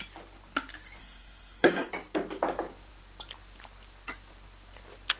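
Light clicks and knocks of a glass whiskey bottle being handled, then a run of gulps as whiskey is swallowed straight from the bottle about two seconds in. Near the end comes a loud breathy exhale after the drink.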